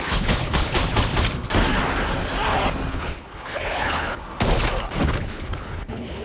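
Film-soundtrack gunfire: a rapid burst of many shots from about half a second to one and a half seconds in. It is followed by a loud, noisy, chaotic stretch and another sudden loud hit about four and a half seconds in.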